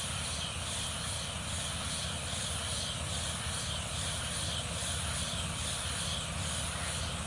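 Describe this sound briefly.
Tractor engine running steadily while towing a John Deere C451R baler-wrapper at work, the machinery giving a fast, high-pitched clatter over the engine's steady drone.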